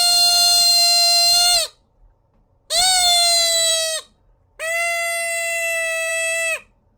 Sound effects > Objects / House appliances
HORNCele-Blue Snowball Microphone, CU Predator Call or High Pitched Party Horn Nicholas Judy TDC
A predator call or a high-pitched party horn.